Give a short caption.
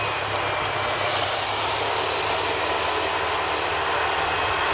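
Steady drone of a vehicle travelling along a road, engine and tyre noise, swelling louder several times.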